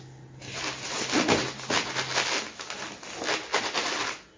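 A sharp click as the bagged manual is set down on a glass tabletop, then several seconds of rustling, scraping and squeaking as hands grip and work at the lid of a styrofoam packing box, stopping near the end.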